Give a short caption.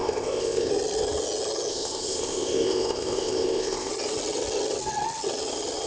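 Electric motor and gearbox of an HG P402 radio-controlled crawler truck whining, rising and falling in pitch as the throttle is worked.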